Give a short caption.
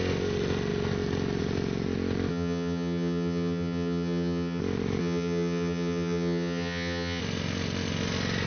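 Honda Monkey minibike's single-cylinder four-stroke engine idling steadily through an aftermarket chrome muffler.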